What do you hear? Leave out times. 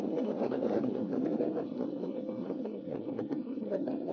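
Suzuki Raider R150 motorcycle engine running while riding along the road, mixed with wind noise.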